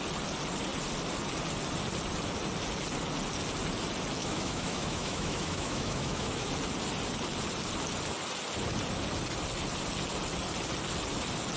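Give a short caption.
Heavy rain drumming steadily on a metal tin roof.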